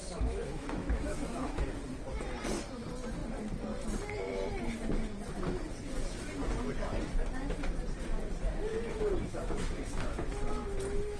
Jacksons of Reading, Jacksons Corner, Reading, UK - Entering the auction at Jackson's of Reading, and attempting to pick up a bidding card
Jacksons of Reading was a family-owned department store in Reading opened in 1875 by Edward Jackson. The store was kept in the family, and traded goods to the public until December 2013. After its closure, in January 2014, all of the old shop fittings and fixtures were offered up for sale by public auction. This is the sound of me entering the auction from King's Walk, going into the labyrinthine system of rooms; and fighting my way to the offices to pick up my bidding card. You can get some sense of the numbers of people who turned up for the auction, in the level of chatter! Recorded on sound professional binaural microphones, stealthily worn in the crowd to document this momentous, collective experience of huge change and loss in the locality. This was recorded at the start of the auction, and various recordings follow in a sequence, documenting some of the historic moments that occurred while I was there, hoping to secure lots 74 and 75 (which I did not do!)
West Berkshire, UK, 4 January 2014